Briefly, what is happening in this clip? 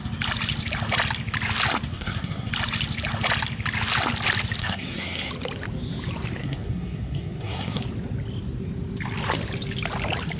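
Hands groping and splashing in shallow water, irregular sloshes and trickles, over a low steady rumble.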